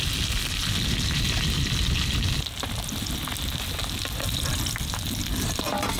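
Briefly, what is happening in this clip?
Steady sizzling of food frying in hot oil, with scattered light clicks and scrapes.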